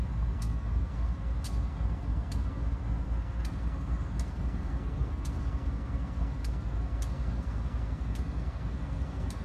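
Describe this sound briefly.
Diesel-electric freight locomotives passing close at low speed.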